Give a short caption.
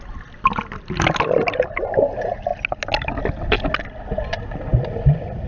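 Water heard underwater, sloshing, gurgling and bubbling around the camera in irregular splashes and clicks, over a faint steady hum.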